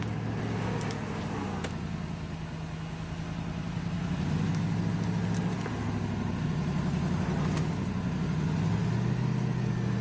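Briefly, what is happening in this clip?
Off-road 4x4's engine running under varying throttle, its pitch and loudness rising and falling, with a few sharp knocks along the way.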